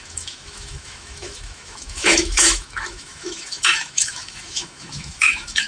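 Close-miked eating sounds of ogbono soup and cocoyam fufu eaten by hand: scattered wet, sticky smacks and clicks, the loudest cluster about halfway through.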